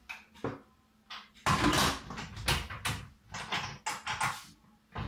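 Metal lid of an electric pressure cooker being set on and twisted shut: a series of clanks and clicks, the loudest about two seconds in.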